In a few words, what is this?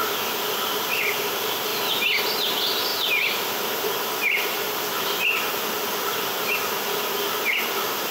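animal call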